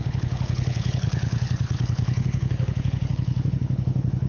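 Motorcycle engine idling loudly with a steady, rapid, even pulsing beat.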